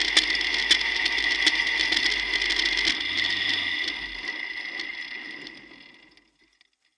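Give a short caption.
Turbocharged 1.4 K-series engine of a Vision V89 clubmans car running steadily.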